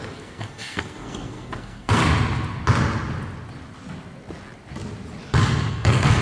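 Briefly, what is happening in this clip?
Basketballs thudding on a hardwood gym floor, each hit trailing off in the long echo of a large gym. There are a handful of separate thuds.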